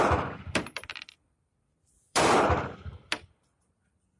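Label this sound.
pistol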